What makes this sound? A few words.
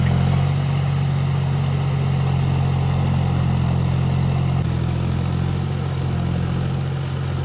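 tractor engine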